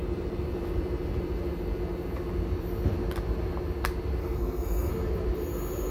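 Steady low rumble and hum of trains at a railway station platform, with two sharp clicks a little after halfway.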